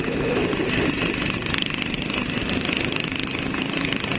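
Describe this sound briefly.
Yamaha RD400's air-cooled two-stroke parallel-twin engine and exhaust running at a steady cruise, heard from the rider's helmet with wind rush over it.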